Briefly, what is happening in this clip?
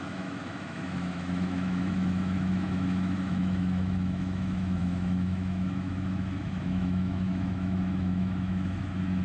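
Kubota DC-70Plus combine harvester running steadily as it cuts and threshes rice, its diesel engine a loud, even low hum.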